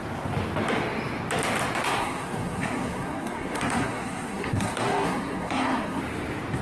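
Footsteps on bare wooden floorboards: a handful of irregular knocks about a second apart, the loudest a little past four and a half seconds in.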